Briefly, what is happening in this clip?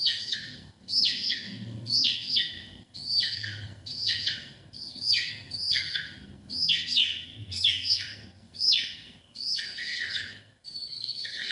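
A chicken chick peeping without pause, in short, high calls that slide down in pitch.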